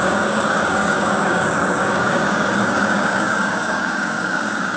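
Volt Storm gas cooking torch burning with a steady, even rushing hiss from its flame, a little quieter from about four seconds in.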